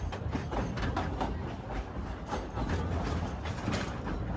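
Dollywood Express narrow-gauge passenger train rolling along the track: a steady low rumble with irregular clicks and clanks from the wheels and cars.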